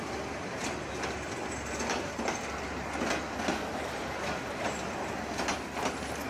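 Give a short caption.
Intercity passenger train's coaches rolling past a station platform, the wheels clacking over rail joints in an uneven run of sharp clicks over a steady rumble. It grows louder.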